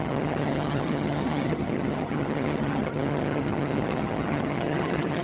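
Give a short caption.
Diesel-hauled train running along the track, a steady rumble of wheels on rail.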